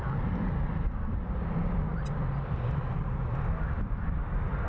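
Airbus A321-211's CFM56-5B turbofan engines at takeoff thrust as the jet lifts off and climbs out: a loud, steady jet rumble, heaviest in the low end.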